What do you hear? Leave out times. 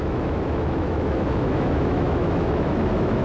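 Atlas V rocket climbing just after liftoff, its main engine and two solid rocket boosters burning: a loud, steady low rumble.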